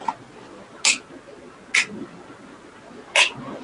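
Five short, sharp clicks at uneven intervals, the first one faint, over a quiet room.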